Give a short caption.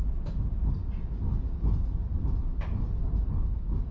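Toronto streetcar running on its rails, heard on board: a steady rumble with scattered sharp clicks and clacks from the wheels over the track.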